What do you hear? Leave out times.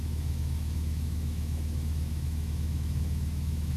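A steady low hum, like a motor or fan running, with no clicks or knocks.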